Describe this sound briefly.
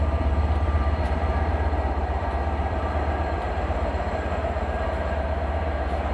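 Long passenger train running slowly past a station platform: a steady rumble with a deep hum and a constant whine, slowly growing louder.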